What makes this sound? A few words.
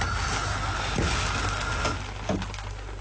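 griddle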